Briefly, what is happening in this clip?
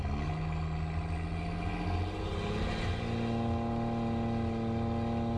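Diesel pickup's stack exhaust, heard from inside the cab with the rear window open: a loud, steady drone.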